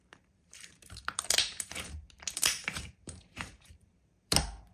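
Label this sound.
slime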